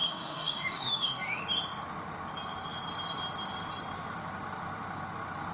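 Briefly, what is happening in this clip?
Tsugaru Railway Tsugaru-21 diesel railcar creeping to a stop, its engine running steadily.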